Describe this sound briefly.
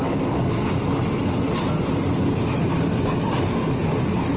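Pakistan Railway passenger train running at speed, heard from inside the carriage: a steady rumble of the wheels on the track, with a faint click from the rails now and then.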